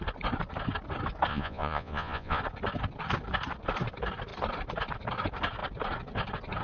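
Footsteps of a person running outdoors: a quick, steady run of footfalls.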